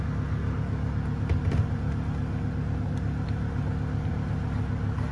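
Thick pineapple purée boiling and spluttering in a pan as it is stirred with a wooden spoon, with a few sharp pops, over a steady low hum.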